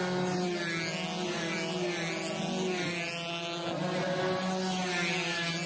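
Several racing underbone motorcycles running hard at high revs, their engine notes rising and falling as they ride past.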